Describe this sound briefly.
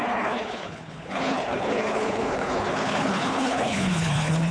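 Rally car engines revving hard on a gravel stage as several cars, a Ford Escort Mk2 among them, pass one after another. The engine note repeatedly climbs and drops with gear changes and lifts, and it changes abruptly where one car's pass cuts to the next.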